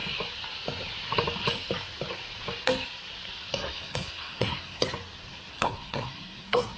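Pork and vegetables sizzling in a hot pan as they are stirred, a utensil clinking against the pan every half second or so.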